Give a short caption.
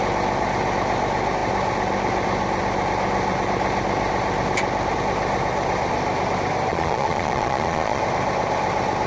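The Deuce's multifuel diesel engine idling steadily, heard from inside the cab.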